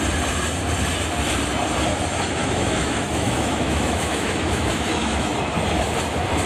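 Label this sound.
freight train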